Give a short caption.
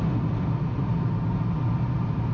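Steady rush of air and a low engine drone inside a sailplane's cockpit on aerotow behind a tow plane.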